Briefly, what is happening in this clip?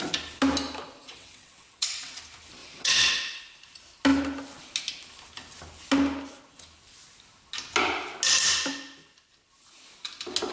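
Metal hand tools and bolts clinking and knocking against metal in irregular separate strikes with pauses between, as the cylinder head bolts of an ATV engine are undone.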